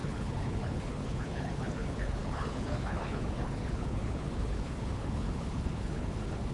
Berlin: Vermessungspunkt Friedelstraße / Maybachufer - Klangvermessung Kreuzkölln ::: 08.09.2010 ::: 02:08
8 September 2010, 02:08